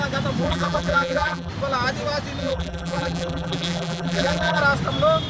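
A man speaking over a steady low rumble of street traffic.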